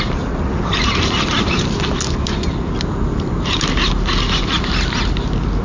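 Steady low wind rumble on the microphone, with intermittent duck-like calls and a few sharp clicks a little past the middle.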